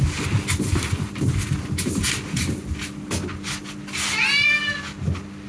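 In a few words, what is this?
cat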